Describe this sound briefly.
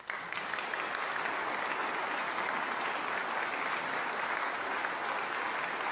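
Audience applause after the orchestra finishes. A moment of near silence.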